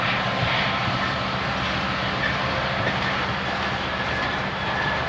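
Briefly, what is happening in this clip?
Freight train of autorack cars rolling by with a steady rumble of diesel locomotive engines and a continuous rush of wheels on rail.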